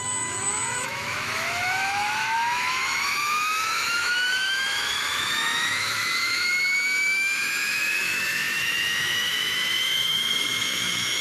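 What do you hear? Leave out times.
Radio-controlled helicopter spooling up.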